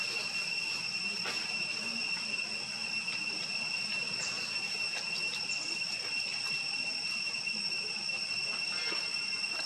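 Insects droning in a steady, high, even tone, with a few faint short clicks and chirps.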